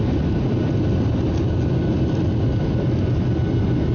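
Airbus A321 jet engine and airflow noise heard inside the cabin during the climb just after lift-off: a loud, steady low rumble.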